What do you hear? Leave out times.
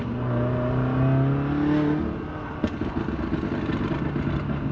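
2016 Subaru WRX's turbocharged FA20 flat-four heard from inside the cabin, revs rising and falling several times and holding steady between. Scattered sharp pops come from the exhaust under a pop tune: extra fuel is sent through as the throttle is barely pressed while revs drop, and it explodes in the exhaust.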